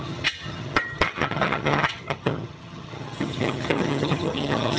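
Metal pot lid clattering onto a large aluminium pot, several sharp knocks and clinks in quick succession. About three seconds in, a kitchen tap starts running into the sink.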